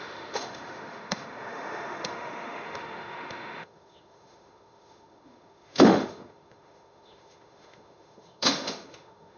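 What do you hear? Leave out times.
Outdoor wind and street noise with a few sharp knocks.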